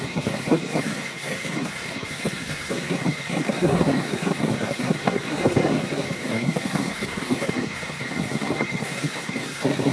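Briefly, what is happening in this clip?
Wood lathe running steadily with a high motor whine, while sandpaper held by hand against the spinning redwood turning gives a rough rushing friction noise that swells and fades.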